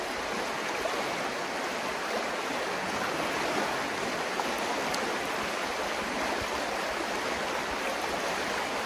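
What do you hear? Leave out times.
Shallow river babbling, a steady rushing wash of flowing water.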